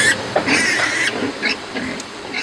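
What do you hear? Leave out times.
A sow and piglets grunting as they root around.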